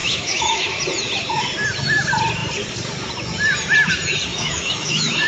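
Wild birds chirping and calling: many short high chirps, and a pair of short arched notes repeated about every two seconds, over faint outdoor background noise.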